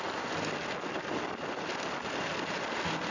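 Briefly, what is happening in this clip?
Steady wind and road rush on the microphone while riding a Honda Super Cub 110 in traffic, with the low note of its small single-cylinder engine underneath.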